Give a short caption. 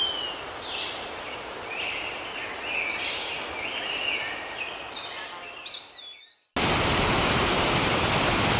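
Birds chirping and calling over a faint outdoor hiss that fades in and out.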